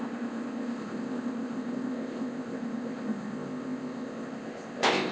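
Steam line in an underground utility vault giving one loud, sharp pop about five seconds in, over a steady low hum, as the steam system is being brought up at start-up. The repeated popping worries the crew.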